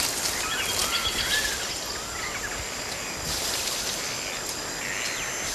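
Rainforest ambience: scattered short chirping bird calls over a steady, high insect drone.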